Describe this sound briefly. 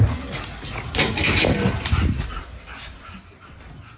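American bully dogs panting and stirring, with a few sharp knocks and clanks from the metal crates and feeding bowl being handled.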